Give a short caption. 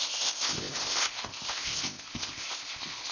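Two dogs chewing and tearing at cardboard and paper packaging: a dense, irregular crinkling and crunching of paper as they gnaw and pull at it.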